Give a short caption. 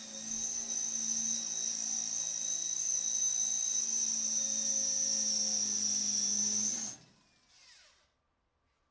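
Cordless drill drilling into steel. It gives a steady high whine.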